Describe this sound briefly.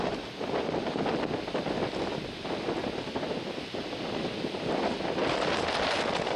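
Strong wind buffeting the microphone, with surf breaking in the background.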